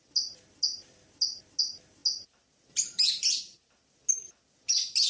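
Blue-crowned hanging parrot (serindit) calling: a run of five short, high chirps about two a second, then two louder bursts of jumbled twittering chirps, one near the middle and one near the end.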